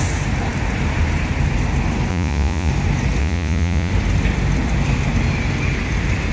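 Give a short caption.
Steady low running noise from a tyre air inflator while a car tyre is filled.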